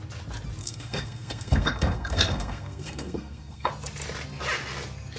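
Scattered metal clicks and knocks as the front hub and brake caliper assembly is handled and eased off the drive axle.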